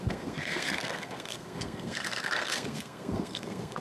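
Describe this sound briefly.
Thin Bible pages being turned by hand, faint paper rustles in four short bouts.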